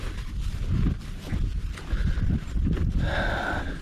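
Footsteps of people and a pack donkey walking on a grassy farm track: soft, irregular thuds and rustling, with a brief higher-pitched sound a little after three seconds in.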